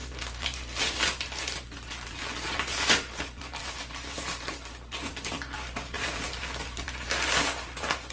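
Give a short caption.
Brown kraft-paper mailer crinkling and crackling as it is cut open with scissors and pulled apart by hand: a continuous irregular rustle with a few louder crunches.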